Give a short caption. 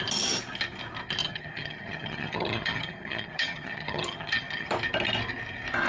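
Glass marbles rolling down carved wooden zigzag marble-run tracks: a steady rolling rumble with many irregular sharp clicks and clacks as they hit the wooden turns and one another.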